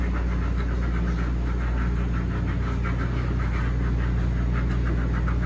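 Wet, soapy skin being scrubbed by hand and with a silicone facial scrubber: quick, irregular rubbing strokes, several a second, over a steady low hum.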